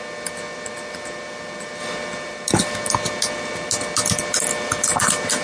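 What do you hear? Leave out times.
Typing on a computer keyboard.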